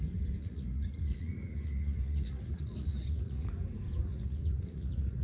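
Outdoor ambience: wind rumbling on the microphone, with faint, scattered bird chirps and a thin whistle-like call.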